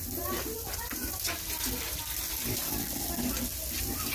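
Chunks of meat sizzling and crackling on a wire grill over glowing charcoal: a steady hiss with scattered small pops.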